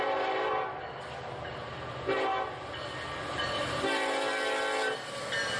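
Nathan Airchime K5LLA five-chime locomotive air horn sounding a grade-crossing warning. The end of a long blast is followed by a short blast about two seconds in, then a longer blast from about four seconds in. The freight train's rumble over the rails swells near the end as the locomotive reaches the crossing.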